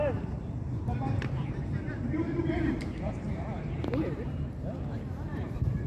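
Footballers' shouts and calls across the pitch, loudest in one shout right at the start, with scattered shorter calls after it and a couple of sharp knocks in between.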